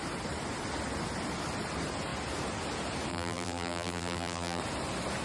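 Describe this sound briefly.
River rapids rushing over rocks.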